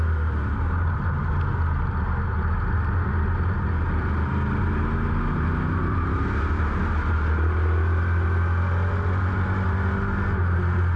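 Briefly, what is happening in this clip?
A 602 Sportsman dirt modified's small-block V8 crate engine racing at full load, heard from inside the cockpit. Its pitch rises and falls again and again as the driver accelerates down the straights and lifts into the turns.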